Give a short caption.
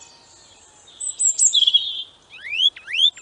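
Small songbirds chirping and singing in bursts of short high chirps, quick trills and downward-sweeping notes, with quiet pauses between the bursts.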